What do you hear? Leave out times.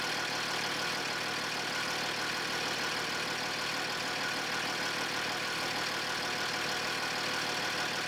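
Land Rover Discovery 3's 2.7-litre V6 turbodiesel idling steadily, heard from beneath the car. It runs so the ZF six-speed automatic's fluid can be topped up to level at the side fill plug.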